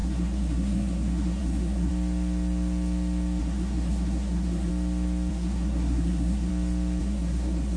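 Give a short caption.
Steady low electrical mains hum with a faint hiss and nothing else: the noise floor of a silent film's transfer.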